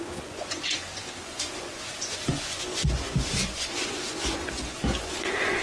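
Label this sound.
object handling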